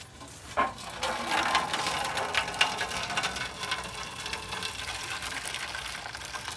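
Starchy cooking water pouring from a pot of boiled rice into a steel bowl as the rice is drained: a steady splashing stream, after a single knock about half a second in.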